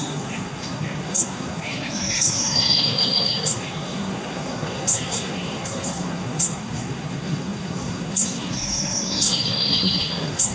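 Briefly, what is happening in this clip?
Birdsong ambience.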